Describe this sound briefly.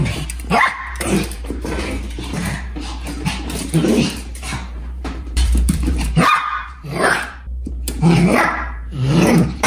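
Pomeranian barking.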